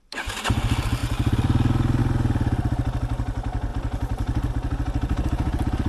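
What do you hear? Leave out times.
Yamaha Serow 250's air-cooled single-cylinder engine running steadily while riding a rough dirt track.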